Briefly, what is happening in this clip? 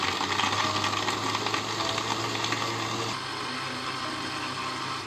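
Countertop blender running at speed, blending ice cubes, strawberries, milk and ice cream into a milkshake.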